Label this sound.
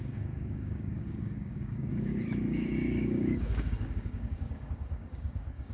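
motorbike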